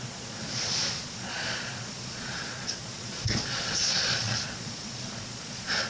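Soft rustling of a homemade fursuit mask being moved and handled, over a low steady hum. A single sharp knock a little past halfway is the loudest sound, with a few more faint rustles after it.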